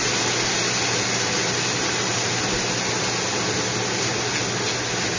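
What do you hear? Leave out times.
Black beans and garlic sizzling steadily in olive oil in a frying pan, a hiss that slowly fades.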